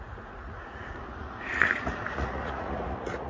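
Wind rumbling on a phone microphone, with a louder rush of noise starting about one and a half seconds in.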